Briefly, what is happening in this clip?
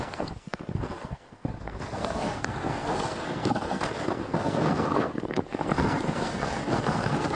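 Snowboard carving down snow, the board scraping over the surface while wind buffets the camera microphone.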